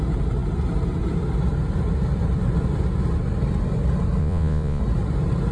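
Steady road and engine noise inside a car's cabin at highway speed: a low rumble without breaks.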